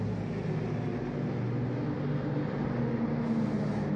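Aston Martin Vantage GT3 race car engine running at a steady, even pitch as the car drives away down the pit lane.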